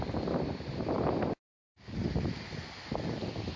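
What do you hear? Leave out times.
Wind buffeting the microphone in irregular gusts over the steady rush of the River Ogmore in flood.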